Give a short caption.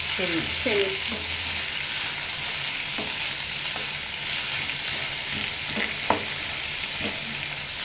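Sliced onions frying in hot oil with a steady sizzle, stirred and scraped with a spatula, with occasional clicks. The onions are being fried with a pinch of sugar to caramelise them golden brown.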